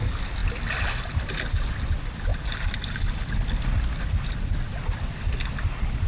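Wind buffeting the microphone over water sloshing and splashing against a small boat's hull on a choppy sea.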